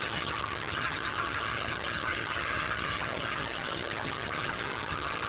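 Hot oil ladled over a steamed fish, sizzling steadily with fine crackling as it crisps the fish's scales.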